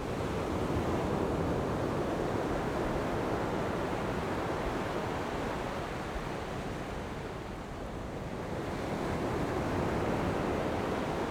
In the beach, Sound of the waves
Zoom H6 MS+ Rode NT4
Yilan County, Taiwan, 27 July 2014, 14:57